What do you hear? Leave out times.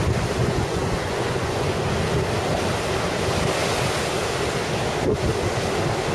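Rough storm surf breaking against and over a seawall, a steady rush of crashing waves, with wind on the microphone and a couple of brief thumps.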